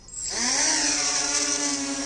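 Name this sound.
drone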